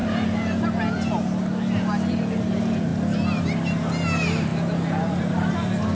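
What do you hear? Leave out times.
A steady low engine-like drone that shifts in pitch a few times, with faint talk from people around it.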